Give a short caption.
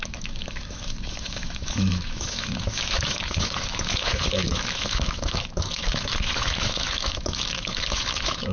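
Bare hands mixing diced chicken thigh with raw egg and potato starch in a stainless steel bowl: wet, irregular mixing noises with small knocks of meat and fingers against the metal.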